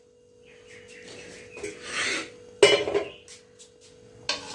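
A metal spoon clinking and scraping against a stainless-steel kadai, with one sharp metal knock about three seconds in. A faint steady hum lies underneath.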